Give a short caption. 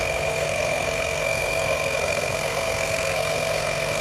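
Greenworks 24V battery air compressor running steadily while inflating a truck tire.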